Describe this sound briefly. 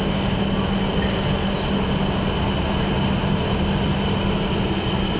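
Steady background roar of city ambience with a constant high-pitched whine and a low hum.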